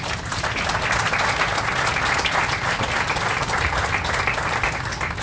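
Audience applauding, a dense patter of many hands clapping that dies down near the end.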